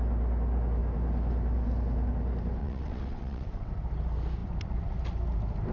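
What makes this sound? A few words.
boat engine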